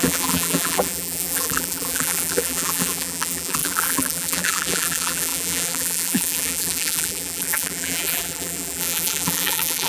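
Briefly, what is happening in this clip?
Irregular clicks, taps and rustling from hands working: a fish being cleaned and scaled over a jackfruit, and bamboo poles and dry sticks being handled.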